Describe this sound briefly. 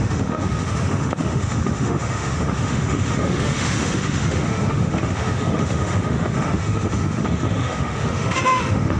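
Steady engine and road noise of a motorbike, heard while riding along an open road.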